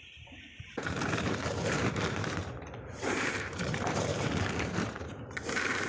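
Cattle feed pellets poured from a tin into a plastic tub: a dry, rattling hiss of pellets landing on pellets. It starts about half a second in and comes in three pours with short breaks between them.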